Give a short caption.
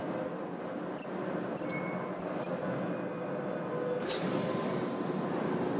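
Tram running along its rails, heard from inside the car.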